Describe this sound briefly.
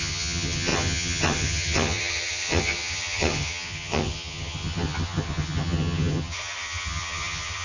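Wind rushing over the microphone.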